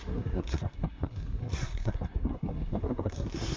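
Spinning reel being cranked to fight a hooked fish, its gears giving a run of sharp mechanical clicks. Strong wind buffets the microphone throughout, with gusts of hiss coming and going over a low rumble.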